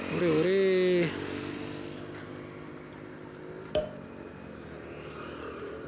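Riding noise from a Yamaha R15's single-cylinder engine running steadily under way. A drawn-out voice call comes about half a second in, and a sharp click about four seconds in.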